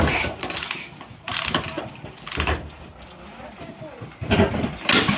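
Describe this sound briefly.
Single-cylinder Sturmey-Archer engine being kicked over by its kick-start, several times. Each kick gives a short burst of mechanical churning, and the engine never settles into steady running.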